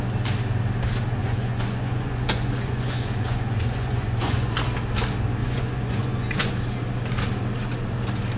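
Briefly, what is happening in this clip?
Steady low machine hum, with irregular clicks and scrapes of live crawfish shells and legs moving against a metal tray.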